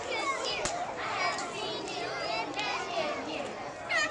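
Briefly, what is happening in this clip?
Young children's voices chattering and calling out, several at once and high-pitched.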